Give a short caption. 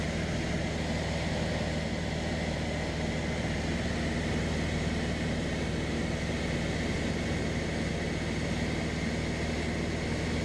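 Propeller engine of a single-engine light aircraft droning steadily in cruise flight, heard inside the cockpit as a constant low hum.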